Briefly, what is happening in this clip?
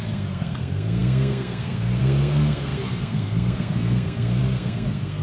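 An engine running and revving.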